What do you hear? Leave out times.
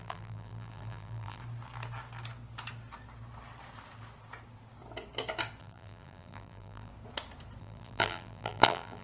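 Paper strips and a crumpled-napkin paper sculpture being handled and worked: irregular rustling and crinkling with scattered sharp clicks and taps, over a faint low hum.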